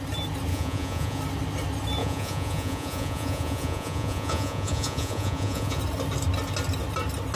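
A utensil stirring a roux of flour and melted margarine in a pot, with a steady soft scraping and a few sharp clinks against the pot in the second half.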